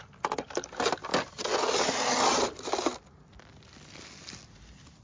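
Snow crunching and scraping under a gloved hand: a run of short crunches, then a louder, longer scrape lasting about a second.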